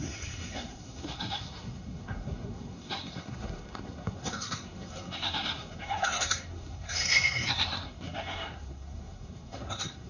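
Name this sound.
goat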